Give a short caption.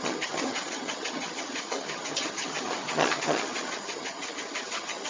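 Inside the driving cab of a double-deck passenger train on the move: a steady running noise and hiss, with a few sharp wheel clicks over the track.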